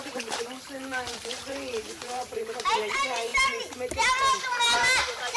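Children's voices at play, softer at first, then louder high-pitched calls in the second half.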